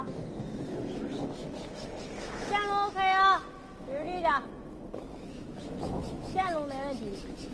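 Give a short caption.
A curling broom sweeping the ice in rapid, even strokes ahead of a sliding stone, under a steady rumble.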